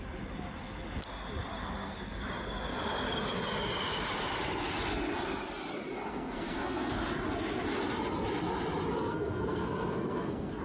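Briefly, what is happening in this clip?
Jet engines of a formation of four display jets flying past.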